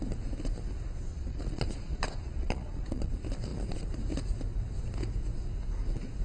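Two golf balls clicking against each other as they are rolled together in one hand, a few irregular clicks over a low steady hum.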